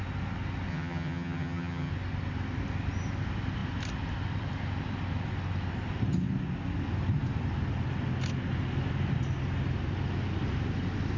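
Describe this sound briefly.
The two-stroke V12 diesel engine of an M62 freight locomotive running with a steady low drone.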